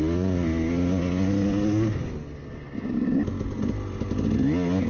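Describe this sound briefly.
Husqvarna TC 300 dirt bike's engine running under riding.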